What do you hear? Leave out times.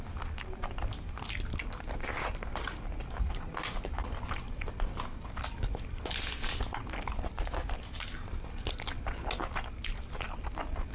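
Close-miked eating: chewing and lip smacking with many short, crisp crunches and clicks throughout.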